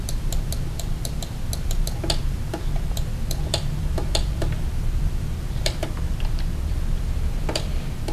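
Light, irregular clicking of computer controls, several clicks a second at first and fewer in the second half, over a low steady hum.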